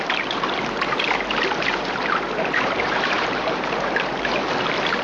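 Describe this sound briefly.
Steady babbling of running water, like a stream, with a constant fine crackle and no breaks.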